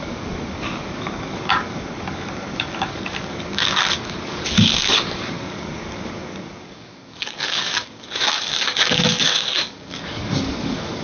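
Plastic cling wrap crinkling and tearing in short bursts as it is stretched over a bowl and peeled off again, with the loudest bursts near the end.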